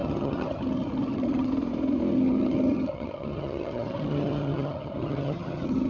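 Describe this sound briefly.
Dirt bike engine heard on board, revving up and easing off again and again, its pitch climbing in repeated sweeps as the throttle is opened and rolled off.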